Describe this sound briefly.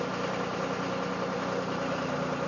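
Tractor engines idling steadily, with people talking over them.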